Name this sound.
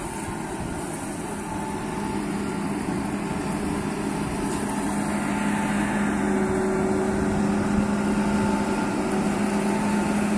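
combine harvester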